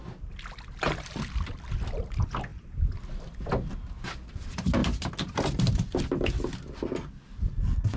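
Irregular knocks, clicks and rattles of a small spurdog being swung aboard on the rod and unhooked in a small boat. Near the end this gives way abruptly to the steady hum of the boat's outboard motor running.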